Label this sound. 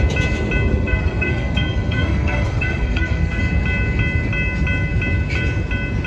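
freight train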